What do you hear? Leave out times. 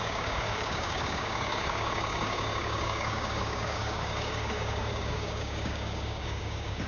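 Oshkosh MTVR Mk23 7-ton military truck's diesel engine idling steadily, heard up close.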